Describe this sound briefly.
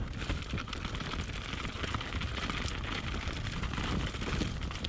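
Specialized Enduro Evo mountain bike descending a dry, rocky dirt downhill trail, heard on a GoPro: continuous tyre rumble over dirt and stones, with the bike rattling and wind on the microphone.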